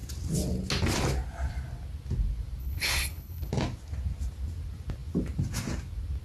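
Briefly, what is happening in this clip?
A few scattered soft knocks and thumps.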